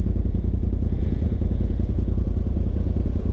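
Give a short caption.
Turbocharged Polaris RZR side-by-side's engine pulling up a rocky trail, revving up and easing off several times.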